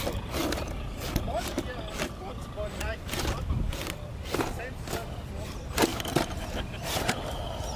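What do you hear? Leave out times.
Scale RC rock crawler working over rock, its tyres and chassis knocking and scraping on the stone in many sharp, irregular clicks.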